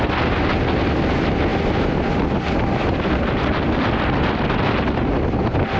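Wind rushing over the microphone of a moving motorcycle: a loud, steady rumble that buries any engine sound.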